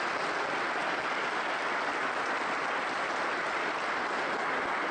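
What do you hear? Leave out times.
Crowd applauding.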